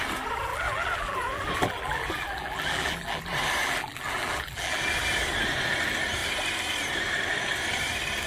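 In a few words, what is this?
RC car motor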